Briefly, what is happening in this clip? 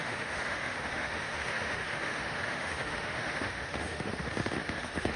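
Steady rain: an even, dense patter of fine drops.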